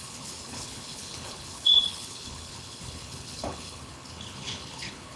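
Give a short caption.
Tap water running into a sink while hands and wrist are washed.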